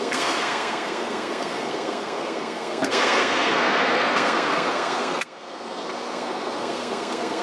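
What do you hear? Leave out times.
Steady rain hissing, swelling and easing in gusts of wind.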